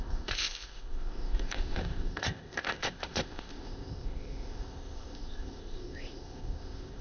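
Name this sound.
rifle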